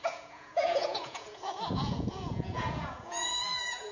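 People laughing, then near the end a yellow plastic toy trumpet blown in one steady, high note lasting about half a second.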